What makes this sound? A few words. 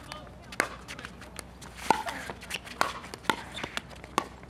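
pickleball paddle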